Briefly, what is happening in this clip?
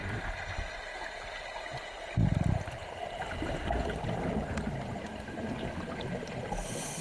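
Scuba diver breathing through a regulator underwater.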